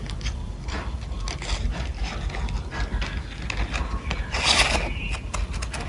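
Scissors cutting paper: faint, irregular snips and scrapes, with one louder, longer paper noise about four and a half seconds in.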